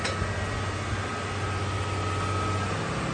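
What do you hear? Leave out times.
Komatsu PC600LC-8 excavator's diesel engine running with a steady low hum.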